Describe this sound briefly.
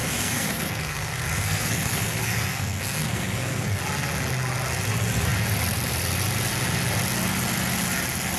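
Engines of several demolition derby cars running together in a steady mix as the cars shove and ram one another.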